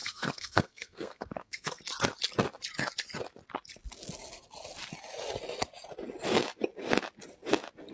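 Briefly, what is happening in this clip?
Mouth crunching and chewing shaved ice coated in matcha powder: a dense, continuous run of sharp crunches, picked up close by a lapel microphone.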